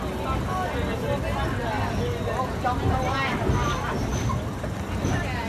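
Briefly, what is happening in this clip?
Passengers talking and chattering in a carriage, several voices at once, over the low steady rumble of the moving carriage.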